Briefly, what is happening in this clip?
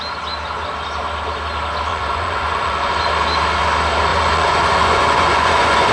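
DR1AC diesel multiple unit approaching.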